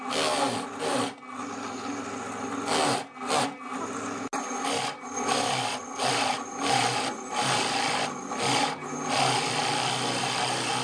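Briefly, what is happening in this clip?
Drill press running with a large Forstner bit boring a wide, flat-bottomed hole into a glued-up panel of striped wood, the wood being shaved away into chips.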